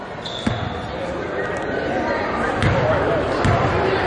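Basketball bouncing on a hardwood gym floor: three separate dribbles at the free-throw line, each a sharp thud, the last two less than a second apart, heard over the gym's background chatter.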